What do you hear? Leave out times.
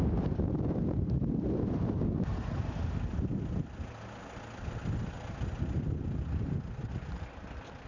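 Street traffic.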